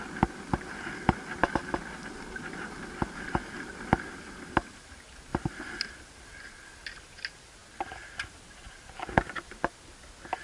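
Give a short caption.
Pedal boat's chain drive and sprockets running with a steady whir and many small irregular clicks and knocks.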